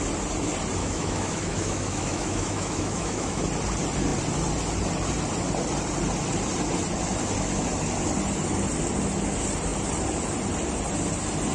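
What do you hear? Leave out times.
Steady rushing of water at a fish pond.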